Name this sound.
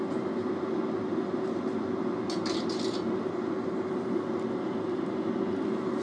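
spoon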